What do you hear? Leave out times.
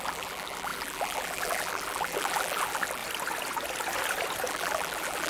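Continuous water ambience of trickling, bubbling water, steady in level.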